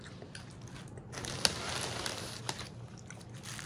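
Gift packaging being handled and opened: irregular crinkling and crackling with scattered clicks, loudest for about a second just before the middle, with one sharp click.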